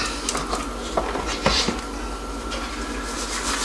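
A few light plastic clicks and taps as the Stir Crazy popper's heating base is lifted off the upturned popcorn bowl and set down on the counter, over a steady low hum.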